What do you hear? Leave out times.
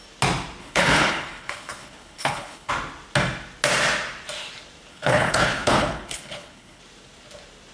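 Cleaver chopping through a raw lobster's body shell on a wooden cutting board.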